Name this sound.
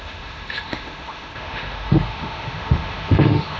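canoe paddling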